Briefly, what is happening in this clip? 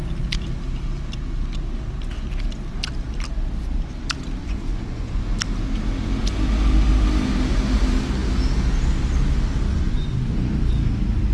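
A steady low rumble with many scattered sharp clicks, from wooden chopsticks picking at rice on a paper wrapper.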